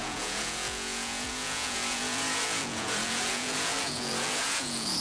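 Car doing a burnout: the engine is held at high revs, dipping and climbing back several times, over a loud hiss of spinning rear tyres.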